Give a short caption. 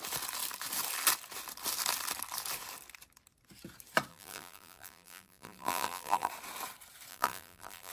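Tissue paper being crumpled and crinkled by hand, in long dense stretches broken by short pauses.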